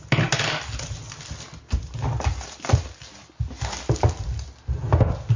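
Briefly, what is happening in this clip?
Handling noise from a cardboard phone box being turned, slid and pressed on a wooden table: irregular scraping, rustling and knocks.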